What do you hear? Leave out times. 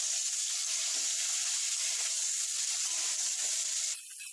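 Cauliflower florets rubbed with salt and turmeric sizzling as they fry in hot mustard oil in a kadai.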